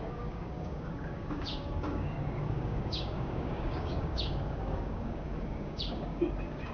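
A small bird chirps about five times, single short high chirps roughly one every one and a half seconds, over a steady low outdoor rumble. The sound cuts out for a moment near the end.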